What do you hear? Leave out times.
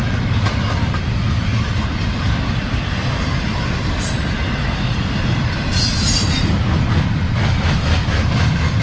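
CSX freight train's double-stack container cars rolling past at close range: a steady, loud low rumble of steel wheels on rail.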